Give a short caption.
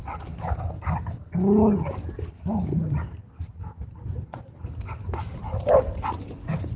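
Dogs vocalizing during rough play over a rope toy: a few short whines and yips, scattered through.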